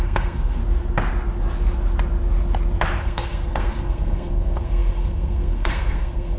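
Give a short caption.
Chalk tapping and scraping on a chalkboard as letters and bond lines are written: a string of short, sharp, irregular taps, over a steady low hum.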